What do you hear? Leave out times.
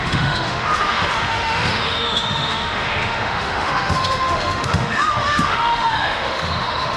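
Indoor volleyball match in a large, echoing gym: a steady din of players' and spectators' voices, with the ball thudding off hands and floor and athletic shoes squeaking on the court.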